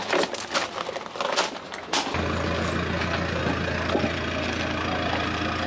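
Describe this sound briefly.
A few sharp clicks and knocks.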